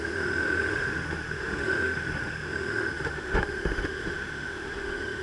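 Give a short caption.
Dirt bike engine running on a trail ride, its pitch rising and falling as the throttle is worked, with scattered knocks and clatter from the bike over bumps.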